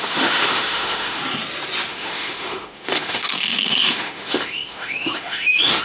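Cardboard parcel packaging rustling as it is handled, then loudly crunched for about a second around three seconds in. Near the end, guinea pigs wheek in a run of short rising squeals.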